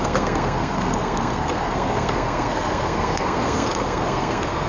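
Steady outdoor background noise with no clear single source, broken by a few faint clicks and one sharper tick about three and a half seconds in.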